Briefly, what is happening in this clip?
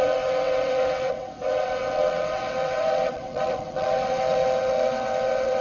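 Walt Disney World Railroad steam locomotive's whistle sounding a chord of several notes at once, sliding up slightly as it opens.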